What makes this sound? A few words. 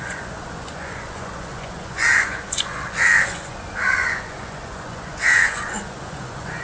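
crow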